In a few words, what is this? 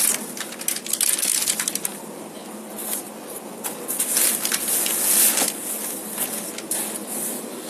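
paper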